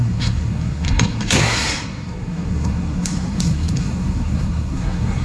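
Cordless power drill with a 13 mm socket running a door-mirror mounting nut off, with clicks of the tool being handled, a short loud burst about one and a half seconds in, and steady running in the second half.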